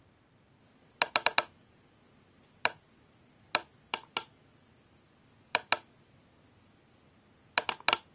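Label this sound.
computer mouse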